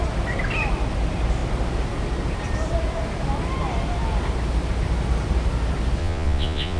中華路, Dayuan Dist., Taoyuan City - The plane flew through
Landing, The plane flew through, traffic sound, birds sound
Zoom h2n MS+XY
Taoyuan City, Taiwan, 18 August 2017, ~16:00